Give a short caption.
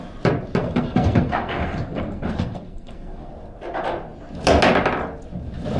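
Foosball table in play.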